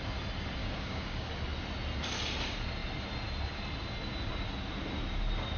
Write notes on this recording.
soundmap: cologne/ nrw, sb wäscherei am ubierring, köln sued, mittags, project: social ambiences/ listen to the people - in & outdoor nearfield recordings